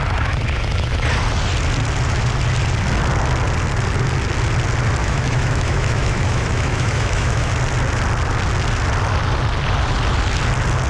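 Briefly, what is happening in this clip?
Wind buffeting an action camera's microphone in parachute canopy flight: a loud, steady rumble with a hiss above it.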